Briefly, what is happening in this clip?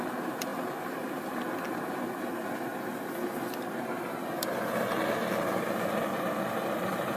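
Propane forge burner, a homemade 3/4-inch pipe burner, running with a steady rush of gas flame.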